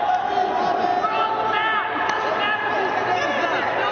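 Voices in a large arena, with wrestling shoes squeaking on the mat as two wrestlers hand-fight on their feet, and a few sharp clicks.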